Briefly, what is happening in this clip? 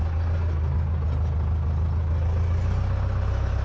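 John Deere tractor's diesel engine running steadily under way, heard from inside the cab.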